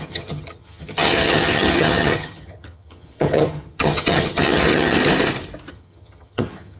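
Small electric food chopper pulsed twice, each burst of motor and blade noise lasting about a second and a half, chopping vanilla wafers into coarse crumbs. A few short knocks from the chopper's plastic parts come between the bursts and near the end.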